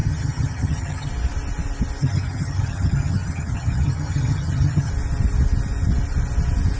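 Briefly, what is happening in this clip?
Small battery-powered handheld misting fan running, its airflow buffeting the microphone as a steady low rumble.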